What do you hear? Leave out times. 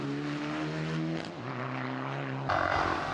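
Mitsubishi Lancer Evolution rally cars driven hard past the camera on a tarmac stage. The engine pitch climbs and drops again and again as they rev through the gears and slow for corners.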